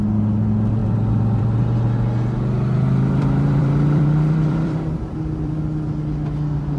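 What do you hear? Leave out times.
A Dodge Viper's V10 engine runs hard through a track lap. Its note climbs under acceleration and steps down at gear changes and lifts.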